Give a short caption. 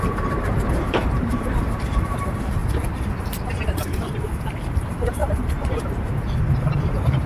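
Outdoor traffic ambience.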